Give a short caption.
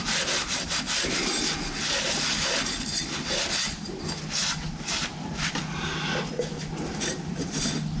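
Cloth rag rubbing and wiping the metal oil filter canister, irregular scratchy strokes with a few light clinks as it is handled. A steady low hum runs underneath.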